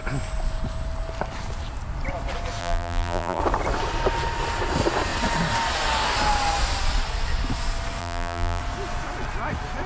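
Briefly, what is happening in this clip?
50 mm electric ducted fan of a 3D-printed F4D Skyray RC jet whining in flight.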